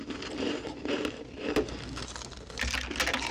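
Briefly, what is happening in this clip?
Close-miked biting and chewing of mouthfuls of crushed ice: a dense, continuous run of sharp crunches and crackles.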